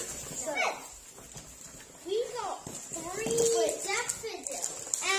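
Children's excited voices, with wordless exclamations and one call rising sharply in pitch near the end. Cardboard box flaps rustle at the start as the parcel is opened.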